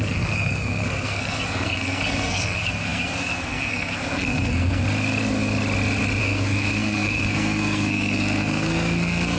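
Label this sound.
SUV engine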